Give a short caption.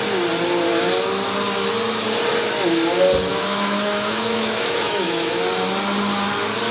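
Upright vacuum cleaner running on carpet.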